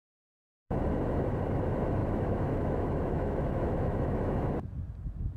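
Shallow river rushing over gravel: a steady, loud noise that starts abruptly about half a second in and cuts off suddenly about a second before the end. Wind gusting against the microphone follows.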